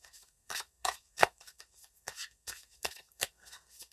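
A deck of oracle cards being shuffled by hand: a run of short, irregular card snaps and slaps.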